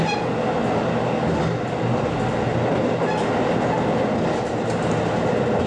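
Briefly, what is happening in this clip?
Diesel railcar running on single track, heard from inside the driver's cab: a steady engine drone under the clickety-clack of the wheels passing over rail joints, with scattered clicks throughout.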